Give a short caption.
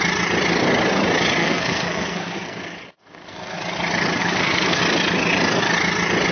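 Toy train running.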